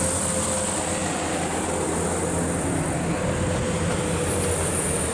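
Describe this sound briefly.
Class 175 diesel multiple unit pulling out and accelerating away.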